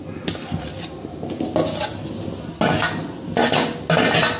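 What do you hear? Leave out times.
Chopped onions sizzling quietly in a metal kadai.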